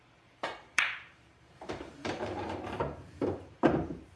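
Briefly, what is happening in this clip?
Pool balls being shot on a billiard table.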